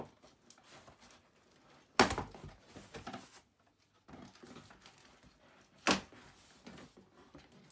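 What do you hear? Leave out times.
Cardboard box being opened by hand: a few sharp knocks and thuds from the cardboard and its flaps.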